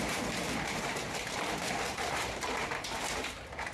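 Live southern rock lobsters' spiny shells and legs scraping and clattering against the plastic mesh crate as they are handled, a dense run of small clicks and scratches.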